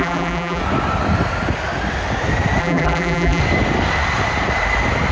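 Jet airliner engines spooling up, a whine that rises steadily in pitch over a few seconds and then holds, over a low rumble of engine noise, as a plane begins its takeoff.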